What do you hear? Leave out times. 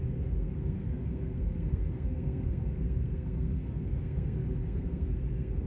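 Inside the cabin of an Airbus A320 taxiing: a steady low rumble of the jet engines at taxi power and the wheels rolling.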